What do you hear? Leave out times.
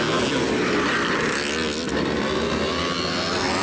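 Vintage motocross motorcycles racing, their engines revving up and down through the gears.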